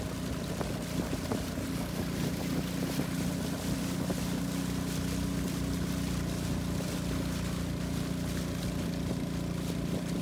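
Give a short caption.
Long-tail boat's engine running steadily under way, a loud, even drone heard from aboard the boat.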